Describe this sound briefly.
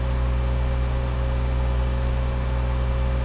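Steady low electrical mains hum, with a faint hiss under it.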